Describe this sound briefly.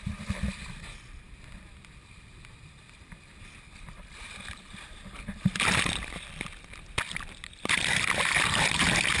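Wind and water rushing past a small sailing dinghy heard through a hull-mounted action camera, with a few sharp knocks.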